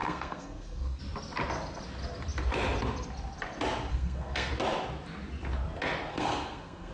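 Sharp plastic knocks and clacks as a solo-seat cowl is pushed and pressed onto the tail of a Honda CBR 600RR, about eight hits spread irregularly, the loudest near the end. The cowl is not snapping into its mount.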